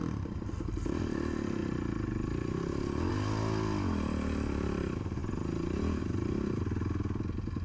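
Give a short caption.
ATV engine running and revving on the trail, its pitch rising and falling with the throttle.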